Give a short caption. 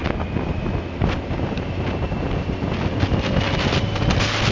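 Wind rushing over an action camera's microphone on a moving 2005 BMW K1200S, with the bike's inline-four engine running steadily underneath and faint whining tones that rise and fall with its speed.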